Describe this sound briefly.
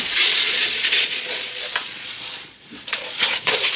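Rustling and crinkling of a diamond-painting canvas as it is unfolded and lifted up.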